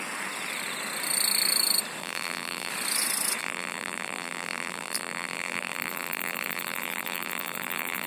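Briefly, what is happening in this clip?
Dense evening chorus of frogs and insects calling in a rice paddy, a steady pulsing din.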